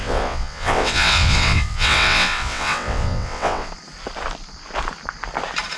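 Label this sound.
rake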